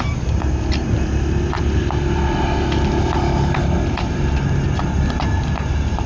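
Sandals slapping on asphalt as a child hops on one foot: a string of sharp clicks at an uneven pace, over a low steady rumble.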